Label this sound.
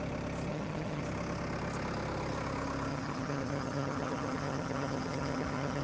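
engine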